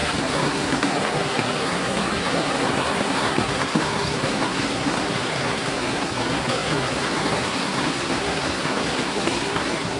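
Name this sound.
running water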